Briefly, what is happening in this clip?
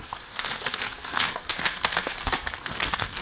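Brown kraft packing paper and loose plastic wrapping crinkling and crackling as a boxed item is handled and pulled from its shipping carton, a dense unbroken run of sharp crackles.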